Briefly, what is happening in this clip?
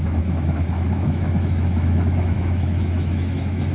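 Komatsu PC210 excavator's diesel engine running steadily as the machine tracks through a muddy river, a constant low hum.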